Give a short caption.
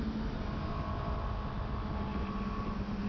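Honda CB500F's 471 cc parallel-twin engine heard onboard at track speed, its pitch rising and falling with the throttle over a steady rushing noise.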